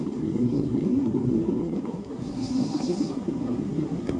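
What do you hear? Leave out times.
Scuba regulator breathing recorded underwater.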